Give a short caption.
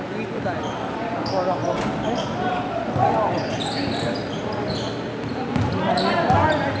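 Basketball game in a large echoing gym.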